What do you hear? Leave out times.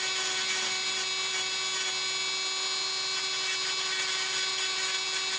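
Workshop power-tool sounds in several short cuts.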